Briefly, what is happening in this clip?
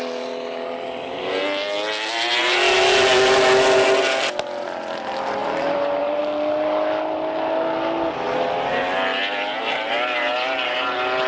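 Sports sedan race car engines at full racing speed, the pitch climbing under acceleration and dropping repeatedly through gear changes.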